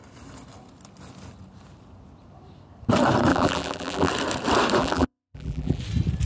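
Dry grass and leaves crackling and rustling loudly close to the phone's microphone as the phone is moved down among them, starting suddenly about three seconds in after a quiet stretch. The sound cuts out for a moment about two seconds later, then the rustling carries on more softly.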